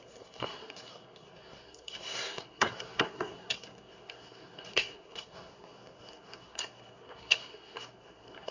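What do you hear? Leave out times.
Close-up mouth sounds of a person eating bibim-myeon noodles: chewing and short slurps, with scattered wet clicks and smacks coming and going.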